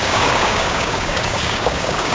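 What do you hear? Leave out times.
Sea waves washing against the shore, with wind buffeting the microphone; a steady rushing noise.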